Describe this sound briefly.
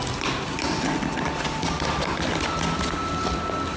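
Metal spoon clicking and knocking as spice powder is spooned and shaken over chopped tomatoes in a bowl.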